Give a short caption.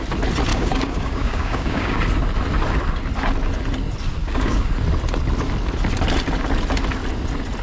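Mountain bike ridden down a rough singletrack trail: continuous tyre noise on dirt and rock, with frequent knocks and rattles from the bike over roots and rocks.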